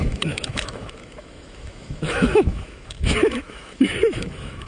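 A man's short strained grunts and heavy breaths, about one a second from about two seconds in, as a parachutist struggles in his harness hanging in a tree. A brief crash of branches with wind noise on the helmet microphone comes right at the start.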